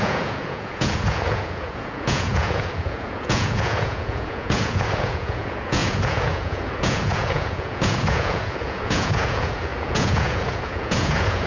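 Aerial firework shells bursting in a steady series, about one loud bang a second, each followed by a low rumble.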